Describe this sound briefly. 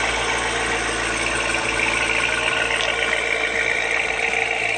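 Chevrolet C7 Corvette Stingray's 6.2-litre V8 running at low speed as the car pulls away.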